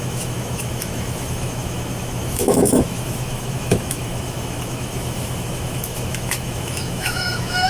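A two-gang plastic wall switch handled in the fingers: a short clatter about two and a half seconds in and a single faint click about a second later, over a low steady hum.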